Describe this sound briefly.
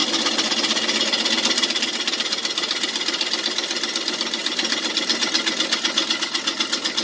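Turning tool cutting into a fruitwood bowl blank spinning on a wood lathe, a fast, even rattling cut.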